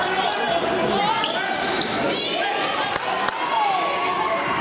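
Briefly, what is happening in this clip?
Basketball bouncing on a hardwood gym floor, with indistinct voices of players and spectators echoing in the hall.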